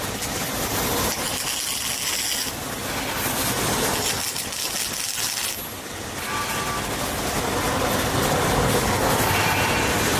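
MIG welding arc crackling and sputtering as a steel mounting plate is welded to a truck body, with brief pauses about two and a half and five and a half seconds in. In the second half a steadier, lower running noise takes over.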